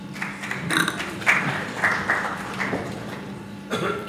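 A short round of audience applause that starts just after the start and dies away near the end.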